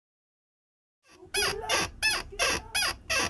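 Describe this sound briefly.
Silence.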